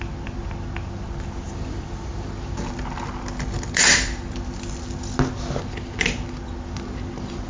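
Watch-bench handling sounds: one sharp, loud click about four seconds in, then two fainter clicks, over a faint steady hum.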